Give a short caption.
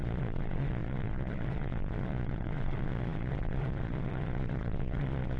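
2016 Kawasaki ZX-10R's inline-four engine running at a steady pitch through its de-catted aftermarket exhaust, the bike cruising at an even speed with no revving or gear changes.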